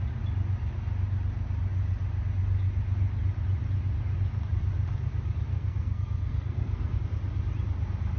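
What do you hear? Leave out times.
Railroad crossing warning bell ringing steadily.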